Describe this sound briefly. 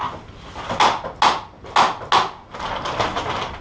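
Staple gun firing staples through polythene sheeting into a timber frame: four sharp shots in quick succession, a pause filled with the rustle of the plastic being pulled tight.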